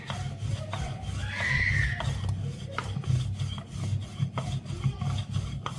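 Wooden rolling pin rolling back and forth over layered paratha dough on a countertop: a soft rubbing with faint clicks every half second or so, over a steady low hum.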